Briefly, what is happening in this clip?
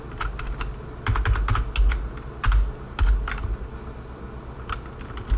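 Computer keyboard typing in irregular bursts of keystrokes with short pauses, a low thudding underneath the clicks.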